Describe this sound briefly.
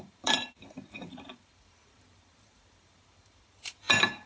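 A knife clinking against a ceramic bowl and plate while Oreo cream filling is scraped off and the cookies are handled.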